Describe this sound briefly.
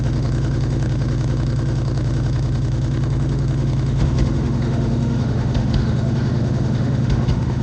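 Steady low rumble inside a pickup cab on the road.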